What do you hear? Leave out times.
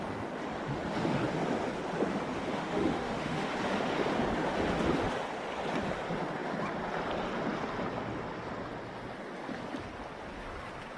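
Rushing whitewater of a river rapid close to the microphone, swelling and fading as the kayak moves through it, with paddle splashes and wind buffeting the microphone.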